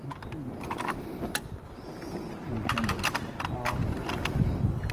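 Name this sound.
rifle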